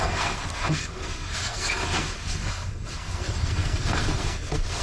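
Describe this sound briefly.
Several light knocks and clinks as a terracotta flower pot and its wire hanger are handled and set about, over a steady low rumble.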